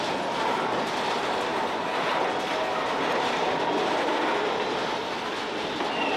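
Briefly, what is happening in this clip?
Covered hopper cars of a freight train rolling past: a steady rumble and clatter of wheels on rail, with a few sharp clicks over rail joints and the track creaking under the cars.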